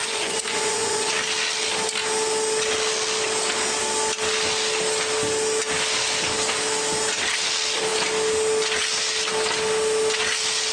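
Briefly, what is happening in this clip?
Bobst SP 1080 E flatbed die-cutter running in production, feeding and cutting sheets: a steady mechanical hum with a regular clatter from each machine cycle.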